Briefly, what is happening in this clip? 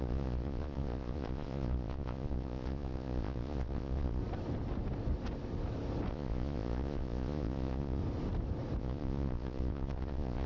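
Motorboat under way: a steady engine drone under the rush of water along the hull, with wind buffeting the microphone.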